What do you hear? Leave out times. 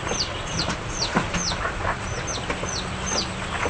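Chicks peeping.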